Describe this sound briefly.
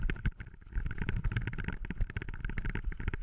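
Mountain bike riding fast down a dirt singletrack: tyres rolling and crunching over the trail, wind rushing over the microphone, and the bike and handlebar-mounted camera rattling with frequent sharp knocks over bumps and roots.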